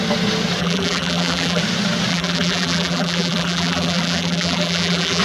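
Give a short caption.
Sliced brown mushrooms and onion sizzling in a frying pan: a steady frying hiss over a low hum.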